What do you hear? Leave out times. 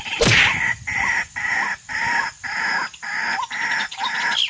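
White-breasted waterhen (ruak-ruak) calls.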